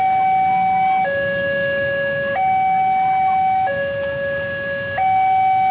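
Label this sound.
crossing alarm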